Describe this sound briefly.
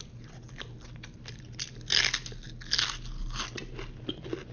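Close-miked eating: biting, chewing and crunching through fried samosa and dhokla, with many small wet mouth clicks.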